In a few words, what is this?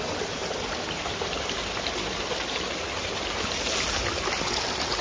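stream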